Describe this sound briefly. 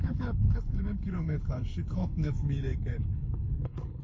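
A man talking over the steady low rumble of a Mercedes E550 coupé's V8 and road noise, heard from inside the cabin while driving.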